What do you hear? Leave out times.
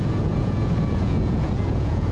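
A vehicle travelling at a steady speed: a continuous engine drone and low rumble, with wind buffeting the microphone.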